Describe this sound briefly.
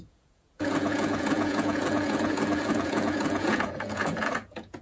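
Compact electric sewing machine stitching in two runs.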